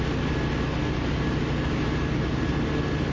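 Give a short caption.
Tecnam Sierra's Rotax 912 engine and propeller heard from inside the cabin at takeoff power through the takeoff roll, lift-off and climb: a loud, steady drone.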